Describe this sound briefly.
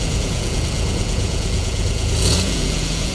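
A 1967 Corvette's 427 cubic inch, 435-horsepower Tri-Power big-block V8 idling.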